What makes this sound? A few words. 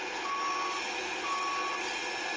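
reversing alarm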